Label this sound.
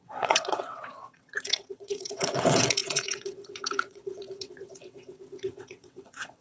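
water dispenser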